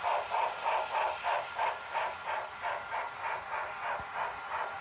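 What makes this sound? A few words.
model steam locomotive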